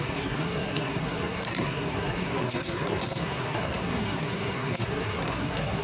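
A few short metallic clicks and scrapes as a hex driver is worked in the screws of a stainless steel distractor clamp, over a steady low hum.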